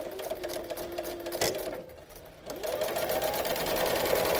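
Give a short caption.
Sailrite Ultrafeed walking-foot sewing machine stitching a zipper onto vinyl mesh fabric.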